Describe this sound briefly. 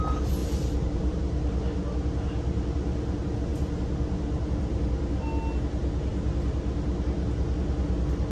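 Cummins Westport ISL G natural-gas engine of a 2008 Orion VII NG bus running with a steady low drone, heard from inside the cabin.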